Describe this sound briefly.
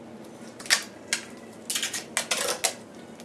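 Silver duct tape pulled off the roll and torn in a string of short, crackling rips.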